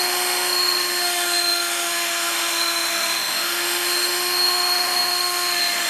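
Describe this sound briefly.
Router motor on a home-built CNC router running steadily while its bit carves letters into a wooden board, a loud continuous whine whose pitch wavers slightly as the cut goes on.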